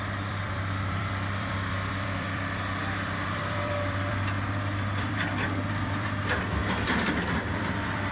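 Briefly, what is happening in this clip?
Kobelco crawler excavator's diesel engine running steadily while it digs a drainage channel in wet soil.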